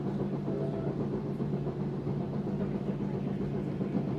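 Steady running rumble and hum of a moving passenger train, heard from inside the coach.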